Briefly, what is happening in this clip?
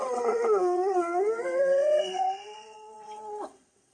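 Shar Pei mix dog howling in answer to a person's singing.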